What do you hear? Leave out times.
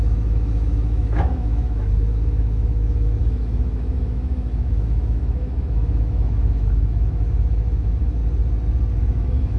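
Volvo crawler excavator's diesel engine running close by, a steady deep rumble, with a few sharp knocks spread through.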